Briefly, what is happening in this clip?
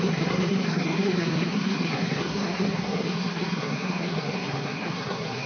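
A steady low engine hum that holds unchanged throughout, with a faint thin high tone running along above it.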